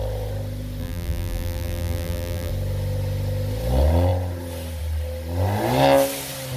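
Ford Focus ST engine starting, settling into a steady idle, then revved twice, briefly about three and a half seconds in and again about five and a half seconds in. It is running on its stock exhaust, before the Rev9 system goes on.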